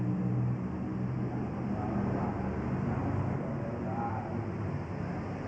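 A steady background din with a low hum that fades about a second in, and faint voices.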